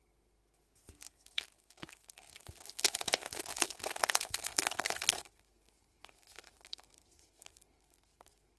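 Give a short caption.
Spatula beating egg into creamed butter and sugar in a glass bowl.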